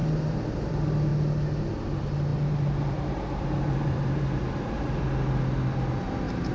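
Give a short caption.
Cockpit noise of an unblown piston-engined land-speed streamliner running on the salt: loud, steady engine, driveline and wind rumble.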